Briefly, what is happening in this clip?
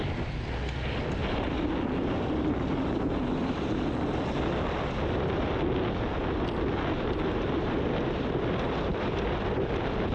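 Loud, steady wind rushing over the camera microphone as a road bike is ridden at speed, a constant roar with no breaks.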